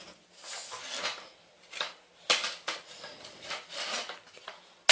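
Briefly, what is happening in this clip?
Weathered pallet-wood boards knocking and clattering against one another as they are pulled from a pile and set down on a folding workbench: a series of separate wooden knocks.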